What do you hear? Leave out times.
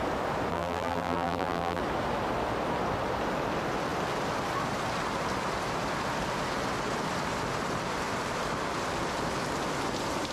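Torrential rain pouring steadily onto a concrete alley, a dense even hiss of rain on hard surfaces.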